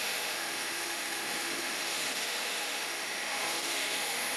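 Electric drill running steadily as it bores a hole into a concrete beam, a constant motor whine over the grinding of the bit, cutting off right at the end.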